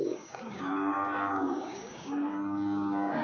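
Zebu cattle mooing: a run of three or four long, even-pitched moos in a row, the last one the loudest and a little lower.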